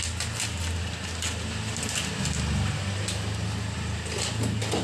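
Light scattered clicks and taps from a plastic measuring spoon knocking against a dry iron kadai as ground spices are tipped in, over a low steady hum.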